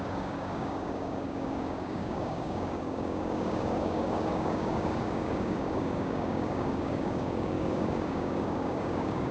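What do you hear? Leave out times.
KTM supermoto engine running steadily at road speed under rushing wind.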